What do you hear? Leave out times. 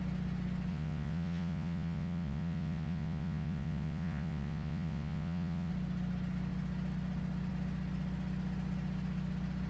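Ford E350 bucket van's engine running with a steady low drone while its Telsta bucket lift works the boom.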